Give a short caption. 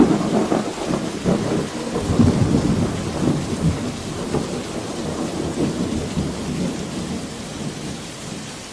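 Steady heavy rain with thunder.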